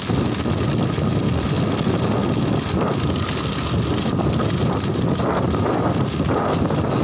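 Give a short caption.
Motorcycle riding along a road: the engine running steadily, with wind noise on the microphone.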